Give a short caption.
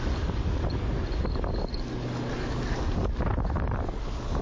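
Wind buffeting the microphone in a loud, steady low rumble, with a few light knocks.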